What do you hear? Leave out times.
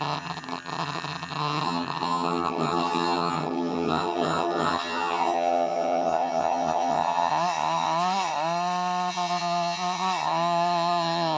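Two-stroke chainsaw cutting into the trunk of a mahogany tree. Its engine pitch repeatedly sags as the chain bites into the wood and climbs back as the load eases.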